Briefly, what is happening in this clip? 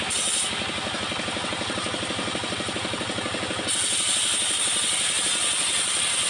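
Engine-driven bandsaw sawmill running steadily while its blade saws planks off a coconut palm log.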